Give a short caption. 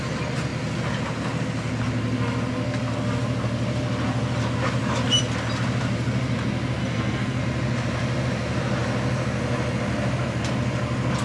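Volvo EC360C HR high-reach demolition excavator at work, its diesel engine running steadily under hydraulic load.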